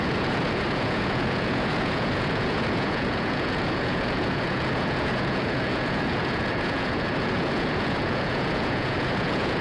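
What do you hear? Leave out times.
Engines and propellers of a radio-controlled four-engined DC-6B scale model in flight, heard from a camera on board the plane: a very loud, steady drone mixed with rushing air. A faint high whine runs through it.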